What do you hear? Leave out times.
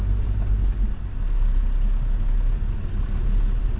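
Toyota Land Cruiser 70's 1HZ inline-six diesel driving on a dirt road: a steady low engine drone and tyre rumble that swells and dips a few times, with occasional light knocks.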